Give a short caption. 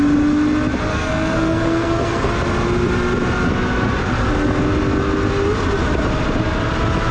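Nissan 350Z HR's 3.5-litre V6 heard from inside the cabin at full throttle, its pitch climbing through the gears with several upshifts.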